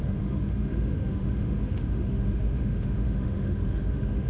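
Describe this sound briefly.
Cabin noise of a Boeing 737-700 on approach, heard from a window seat beside the wing: its CFM56-7B turbofan engines and the airflow make a loud, steady rumble. A faint high whine steps up in pitch a couple of times.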